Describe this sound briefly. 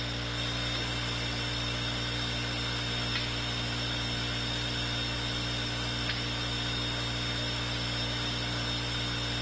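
Bench grinder running with a steady hum.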